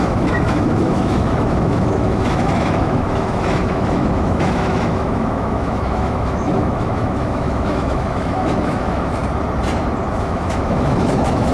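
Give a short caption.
Ex-HST Class 43 power car's diesel engine running as a train rolls slowly past, its wheels clicking over rail joints.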